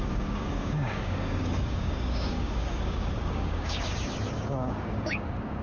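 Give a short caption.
City road traffic heard from among moving cars and a bus: a steady, low, heavy rumble of engines and tyres.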